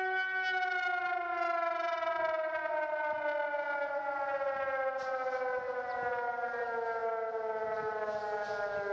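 San Francisco's pole-mounted tsunami warning siren sounding one loud tone. It holds steady for about a second, then slowly slides down in pitch as it winds down.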